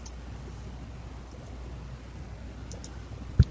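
A few faint computer mouse clicks over a low, steady hum of room tone.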